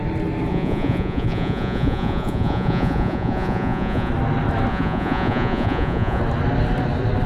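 Jet airliner flying low overhead, its engines making a steady loud rumble with whining tones that slowly fall in pitch as it passes.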